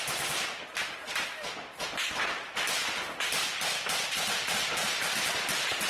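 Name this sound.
gunfire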